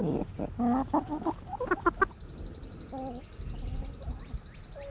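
A flock of chickens clucking, with several calls close together in the first half, then fainter, sparser calls.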